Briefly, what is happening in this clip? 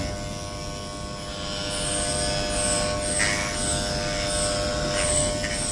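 Daiyamondo FYC RF-666 corded electric hair clipper running with a steady buzz while its blades cut through leg hair.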